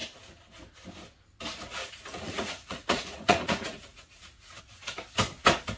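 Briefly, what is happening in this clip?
A paintbrush worked around in paint thinner inside a small plastic container to loosen sticky oil-based stain from its bristles: irregular scrapes and sharp knocks of the brush against the plastic.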